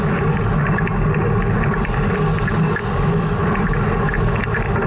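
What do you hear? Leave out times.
Steady rumble of wind and road vibration on a bicycle-mounted action camera as the bike rolls along an asphalt road. Over it, several cars pass in the first two-thirds, each a brief rising and fading hiss.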